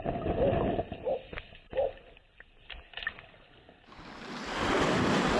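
Muffled underwater gurgling and bubbling of seawater with scattered knocks. About three and a half seconds in, this gives way to a steady rush of small waves washing onto a pebble beach, with wind.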